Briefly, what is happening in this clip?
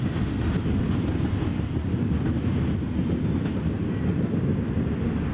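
Freight train's double-stack container well cars rolling past on steel rails: a steady heavy rumble of wheels on track, with repeated clicks as the wheels pass over rail joints.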